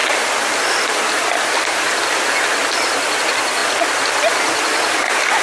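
Warthogs feeding on short grass: scattered soft clicks and short snuffling sounds of grazing over a steady hiss of wind in longer grass. Small birds call high above, with a rapid run of high ticks from about halfway.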